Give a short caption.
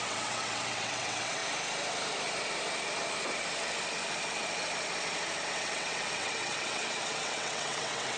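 1925 Ford Model T's four-cylinder side-valve engine running at idle.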